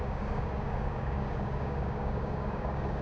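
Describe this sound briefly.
Shantui crawler bulldozer's diesel engine running steadily under load as it pushes a blade-full of earth, with the rattle of its steel tracks.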